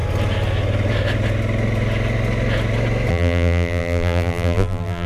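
Large adventure motorcycle engine running steadily at low speed while riding a loose, rocky gravel track. A sharp click comes near the end, and the sound cuts out abruptly at the very end.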